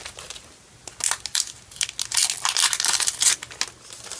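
Foil wrapper of a Pokémon TCG booster pack crinkling as the cards are slid out of the torn-open pack, in two spells of crackling: briefly about a second in, then for about a second and a half in the middle.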